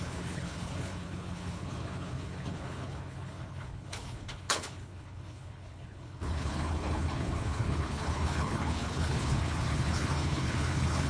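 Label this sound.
train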